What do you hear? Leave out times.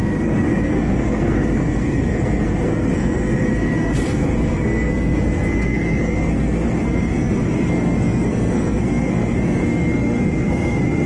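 Airbus A321's CFM56-5B turbofan engines heard from inside the cabin on approach: a steady heavy rumble with a thin high fan whine.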